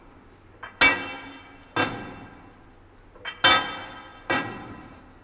Sound effects > Other mechanisms, engines, machines
clanging wrenches in an engine house
The sounds of a workman resetting the mechanism of a working steam-powered Victorian beam engine. Repeated metallic clanging of a wrench striking cast iron, echoing in the large hall. The wrench can be heard falling to the ground at the end. Recorded with a hand-held Zoom H5, using its standard X/Y microphone capsule.